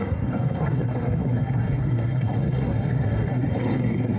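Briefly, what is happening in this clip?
Loud vehicle engine and road noise while travelling along a busy town street.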